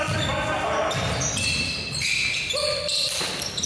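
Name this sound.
basketball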